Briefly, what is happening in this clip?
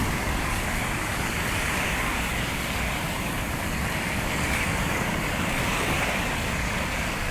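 Sea surf washing steadily onto a sandy beach.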